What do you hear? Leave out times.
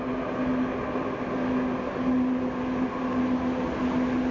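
Madrid Metro train pulling into an underground station platform, running noise coming in from the tunnel.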